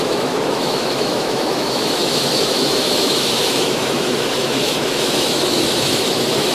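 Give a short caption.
Strong dust-storm wind blowing hard, with wind buffeting the microphone.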